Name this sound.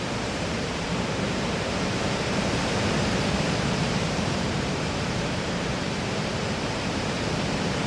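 waterfall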